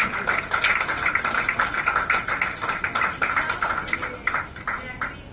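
Rhythmic clapping, about three to four claps a second, that weakens and stops about five seconds in.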